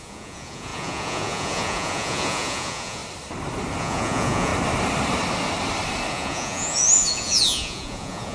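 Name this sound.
sea waves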